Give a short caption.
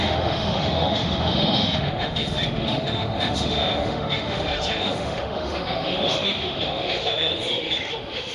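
A formation of four attack helicopters passing overhead, their rotors and engines making a steady noise.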